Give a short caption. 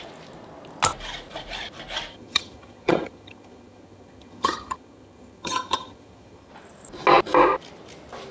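Kitchen prep sounds: a knife cutting on a cutting board and clinks against a stainless-steel mixing bowl, as scattered knocks with quiet gaps.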